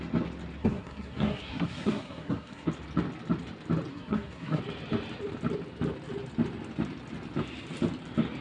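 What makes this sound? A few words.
rice cooking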